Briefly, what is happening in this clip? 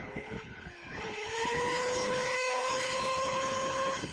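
Nitro RC buggy's small two-stroke glow engine revving hard.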